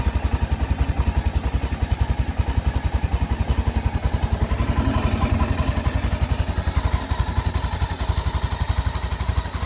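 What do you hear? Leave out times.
Honda XL 600LM's air-cooled single-cylinder four-stroke engine idling steadily, a bike with its original, never-overhauled engine, just after a cold start.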